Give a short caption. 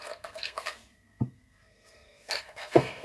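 Handling noise.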